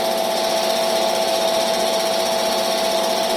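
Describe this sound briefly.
Film projector running: a steady mechanical whir with a constant hum, and a few faint clicks.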